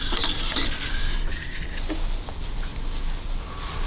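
A bamboo rod blank being handled and rubbed: a few light clicks of the cane in the first second, then soft rubbing of a cloth along the rod.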